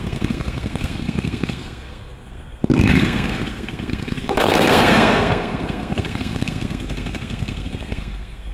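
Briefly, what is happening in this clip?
A 213-shot, 500 g zipper fireworks cake firing a fast, continuous stream of shots. It is broken by about six much louder bangs at irregular intervals.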